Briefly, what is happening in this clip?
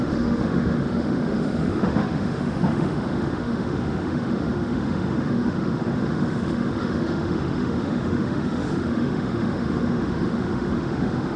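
Gwangju Metro Line 1 train running steadily just after leaving a station, heard from inside the passenger car: an even running noise of wheels on rail with a constant low hum.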